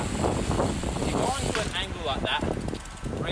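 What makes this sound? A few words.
BMX bike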